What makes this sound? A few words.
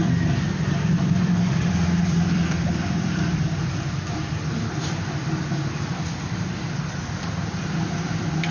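rumble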